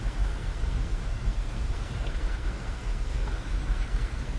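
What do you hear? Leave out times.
Water lapping and trickling against a canoe's hull as it is paddled across a lake, in small irregular splashes, over a steady low rumble.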